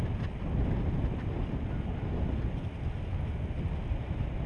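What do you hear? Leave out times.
Steady wind rumble on an action camera's microphone from riding a road bicycle, mixed with the hiss of tyres on wet asphalt.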